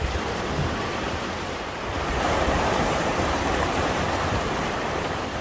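Sea waves washing into a narrow rocky inlet and breaking against the rocks, one surge swelling up about two seconds in and slowly easing off. Wind rumbles on the microphone underneath.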